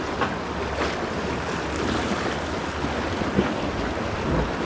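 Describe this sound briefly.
Sea waves washing against shore rocks in a steady rush, with wind buffeting the microphone as a constant low rumble; a few brief louder surges of water stand out.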